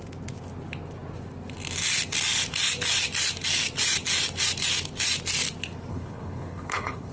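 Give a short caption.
Plastic toy knife sawing back and forth across velcro-joined plastic play fruit.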